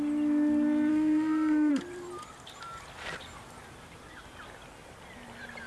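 Dairy cow mooing: one long call of about two seconds on a steady pitch, which cuts off sharply.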